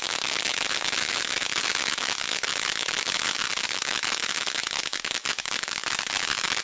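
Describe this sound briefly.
Ground firework fountain spraying sparks: a dense rushing hiss, shot through with many small pops.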